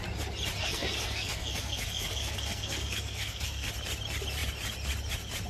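Spinning reel being cranked to bring in a hooked fish, a steady run of evenly spaced ticks over a low rumble.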